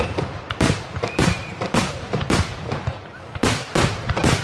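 Aerial firework shells bursting in a professional display: a rapid series of sharp bangs, about two a second, some overlapping.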